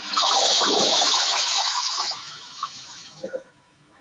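Water gushing and splashing as the diorama's tipping tray empties its load down a channel toward a pool. It starts suddenly about a third of a second in and dies away over the next two seconds.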